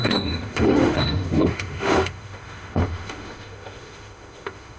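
Metal clinks and knocks of motorcycle gearbox gears and shafts being handled and set down on a workbench, several in quick succession over the first two seconds, some with a short metallic ring, then one more knock about three seconds in.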